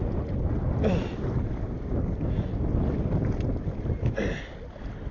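Strong wind buffeting the microphone in a steady low rumble, with choppy lake waves washing against shoreline rocks underneath.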